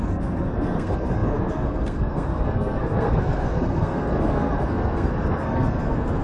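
Strong wind buffeting the camera microphone: a loud, steady, low rumble.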